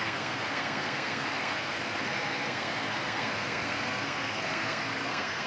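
Locally made 20 kW crossflow-turbine micro-hydro plant running: a loud, steady rush of water that does not change.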